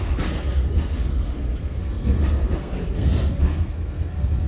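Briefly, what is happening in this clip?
Inside an NJ Transit Multilevel passenger coach running at speed: a steady deep rumble of wheels on rail, with short surges of louder rattling noise coming and going through the first two-thirds.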